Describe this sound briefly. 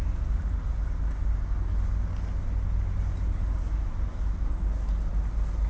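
Steady low engine rumble of boats at a ferry harbour, with outdoor traffic-like hum.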